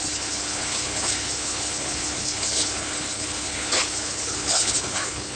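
Thin slices of beef and spice paste sizzling in hot oil in an aluminium karahi as a metal spoon stirs them. A few sharp clicks and scrapes of the spoon on the pan come about four and five seconds in.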